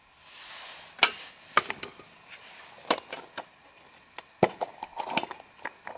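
Handling noises: a soft scrape as a cleaning rod is pulled through a handgun barrel, then a scattering of sharp clicks and light knocks as gear is handled and set down.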